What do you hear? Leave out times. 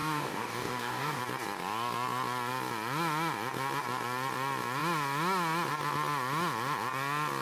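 Chinese-assembled two-stroke chainsaw ripping a board lengthwise from a log of ulin (Borneo ironwood), running hard under load with its pitch wavering up and down through the cut.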